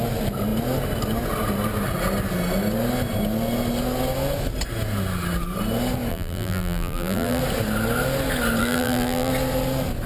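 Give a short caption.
BMW E28's M30B34 straight-six with a Schrick 284 camshaft, heard from inside the cabin, revving up and falling back again and again as the car drifts, with the tyres squealing in repeated stretches.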